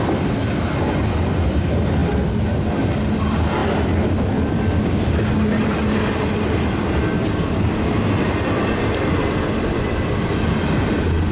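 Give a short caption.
Double-stack intermodal container train rolling past: loud, steady noise of steel wheels on rail and the well cars rattling, even throughout.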